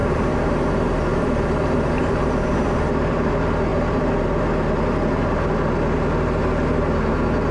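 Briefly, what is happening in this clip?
Steady drone of a Diamond DA40's engine and propeller heard from inside the cabin, holding an even pitch and level, with the aircraft in slow flight near 55 knots.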